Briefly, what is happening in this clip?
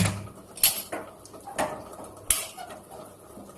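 Aluminium pressure cooker lid being put on and closed onto the pot.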